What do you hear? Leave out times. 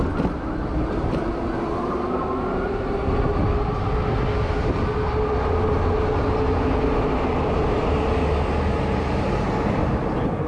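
Emergency-vehicle siren wailing, its pitch sweeping up and down over city traffic.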